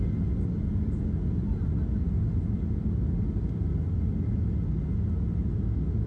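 Steady low cabin rumble of a Boeing 737-800 rolling along the runway, its CFM56-7B turbofan engines running, heard from a window seat over the wing.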